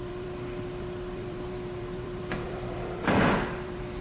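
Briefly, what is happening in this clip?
Wooden gravity-driven kinetic sculpture, a Clayton Boyer Steampunk Impulse Engine, running.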